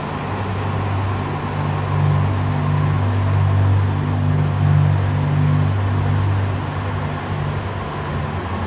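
Low steady humming tones that shift in pitch every second or so, over a steady hiss.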